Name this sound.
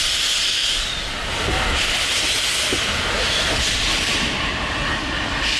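steam locomotive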